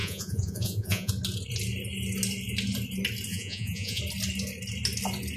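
Water running and splashing in a stainless kitchen sink, with many scattered small splashes and clicks over a steady low hum.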